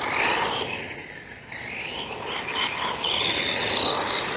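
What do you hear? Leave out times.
HPI Mini Trophy Truck RC car with a 27T Saturn brushed electric motor driving on rough concrete: the motor and gears whine, the pitch rising and falling with the throttle. Several times it passes close by and swells louder with tyre noise.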